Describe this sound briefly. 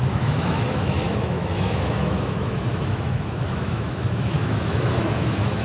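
Several full-size demolition derby cars' engines running and revving at once, a loud, steady mass of engine noise inside an indoor arena.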